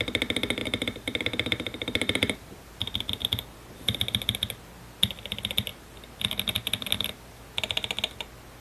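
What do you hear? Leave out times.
Fast typing on an NK65 Blumen mechanical keyboard with Gazzew Boba U4T tactile switches and thick doubleshot ABS keycaps.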